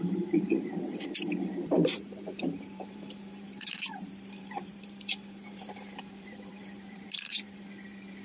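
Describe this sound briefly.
Thin paintbrush brushing liquid over fondant decorations.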